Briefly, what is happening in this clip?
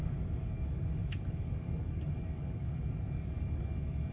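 Cabin noise inside a Boeing 777-200ER airliner during landing: a steady deep rumble of engines, airflow and airframe that slowly eases, with a few faint clicks.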